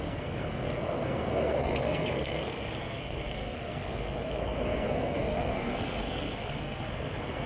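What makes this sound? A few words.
vehicle procession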